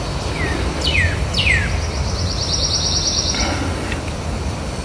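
Forest birds calling: three quick down-slurred whistled notes about a second in, then a fast high trill lasting just over a second, over a faint steady hush.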